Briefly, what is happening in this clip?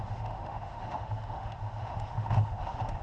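Mountain bike riding over a rocky, loose-gravel trail, heard from a camera mounted on the handlebars: a steady rumble and rattle of the tyres and bike on the stones, with occasional sharp knocks as the wheels hit rocks.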